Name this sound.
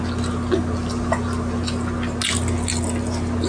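chewing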